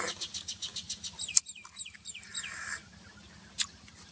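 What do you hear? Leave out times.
Close-up eating sounds of cooked snails: slurping and sucking the meat from the shells.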